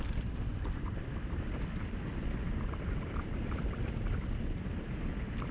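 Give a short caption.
Steady wind buffeting the microphone over the rumble of wheels rolling down an asphalt road at speed.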